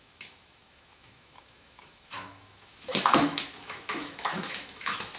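An African grey parrot splashing and flapping her wings in shallow bath water in a sink, in loud irregular bursts starting about halfway through, after a few faint clicks.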